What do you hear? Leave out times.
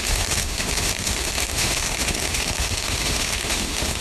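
Continuous dense crinkling and crackling noise, made of many tiny irregular clicks, with no break.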